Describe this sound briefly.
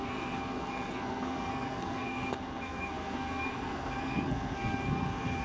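Diesel buses running at a bus station, a steady engine hum throughout.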